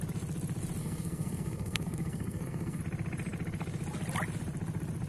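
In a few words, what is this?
engine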